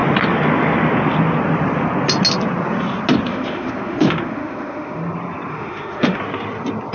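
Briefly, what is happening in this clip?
Scattered sharp knocks and clicks inside a campervan's body.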